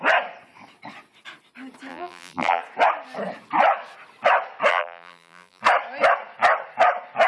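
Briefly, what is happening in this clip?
Bull terrier play-barking.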